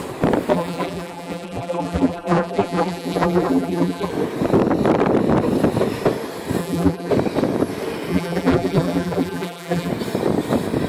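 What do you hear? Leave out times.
Indian Railways passenger train running at speed, heard close beside the coaches: wheels rumbling and clattering over the rails.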